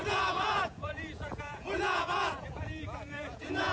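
A crowd of men shouting political slogans in unison. There are three loud group shouts about a second and a half apart, with quieter voices in between.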